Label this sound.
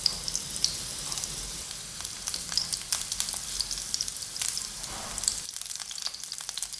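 whisk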